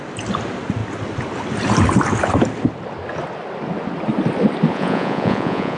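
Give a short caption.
Fishing kayak being paddled through a rocky river riffle: rushing, splashing water and paddle strokes, with scattered knocks and wind on the microphone.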